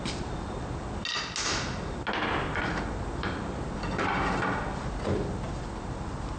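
Oak boards knocking and scraping against one another as they are lifted from a stack and set down, with a cluster of sharp knocks between about one and a half and five and a half seconds in, over a low steady hum.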